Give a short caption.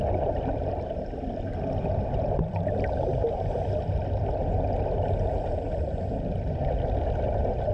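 Steady muffled underwater rush with bubbling, heard through an underwater camera's housing.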